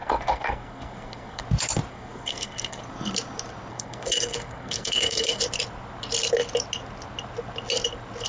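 Paintbrushes clicking and rattling against each other and their container as they are sorted through for a smaller one: irregular small clatters, busiest in the second half.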